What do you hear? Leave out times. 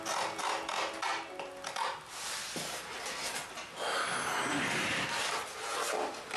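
Single-edge razor blade scraping and trimming the glass cloth and resin along the edges of a fiberglassed RC airplane wing panel.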